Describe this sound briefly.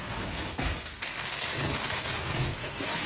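Plastic mailer bags and packaging rustling and crinkling as clothes are packed and bagged, with several sharp crackles.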